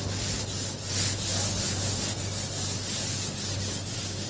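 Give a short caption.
Handheld duster rubbing over a whiteboard, wiping marker writing off in continuous scrubbing strokes.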